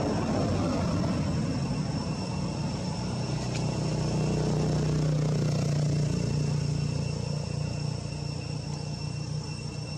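Insects, crickets or cicadas, keep up a steady high-pitched drone throughout, while a motor vehicle's engine rumbles in the background, growing to a steady low hum around the middle before easing off.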